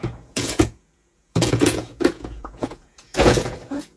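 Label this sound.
handling noise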